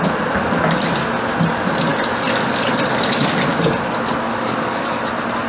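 Water from a kitchen tap running into a stainless-steel sink and splashing over gloved hands rinsing under it, with a few light knocks. The flow weakens about two-thirds of the way through.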